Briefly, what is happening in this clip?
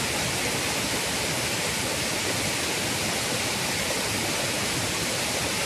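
Waterfall running in strong flow, white water cascading over rock ledges: a steady, even rush of water.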